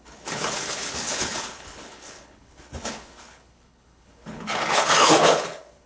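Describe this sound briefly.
Plastic packing material rustling and crinkling as a shipping box is unpacked by hand, with light knocks of cardboard.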